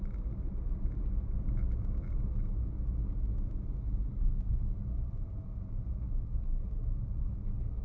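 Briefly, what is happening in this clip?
Car cabin noise picked up by a dashcam's built-in microphone while driving: a steady low rumble of engine and tyres on the road, with a few faint ticks.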